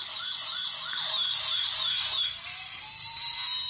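Toy police car's siren: a fast warbling siren for about two and a half seconds, then a slower wail that rises and falls.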